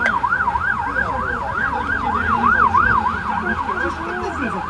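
Emergency vehicle siren on its fast yelp setting, the pitch sweeping up and down about three times a second.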